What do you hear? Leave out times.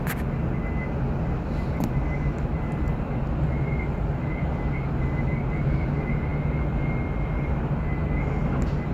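Passenger train running at speed, heard from inside the carriage: a steady low rumble with a thin steady high whine and occasional faint clicks.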